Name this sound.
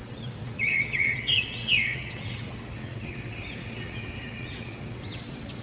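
birds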